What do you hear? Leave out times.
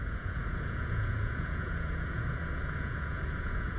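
Steady low hiss with a faint low hum: background room tone and recording noise, with no distinct sound events.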